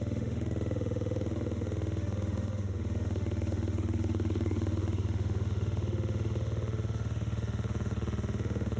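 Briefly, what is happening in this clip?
2020 Honda CB300R's single-cylinder fuel-injected engine idling steadily just after a cold start at about −20 °C, with a few brief small dips in level.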